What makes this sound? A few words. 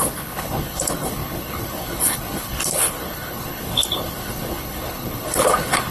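computer keyboard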